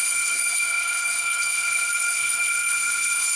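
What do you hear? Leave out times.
Dremel rotary tool running steadily with a high whine, driving a 1.5 mm end mill across a key blank in a 3D-printed key-copying jig.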